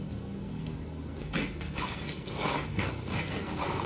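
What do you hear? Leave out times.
Push broom's bristles scraping across a concrete floor in short, irregular strokes.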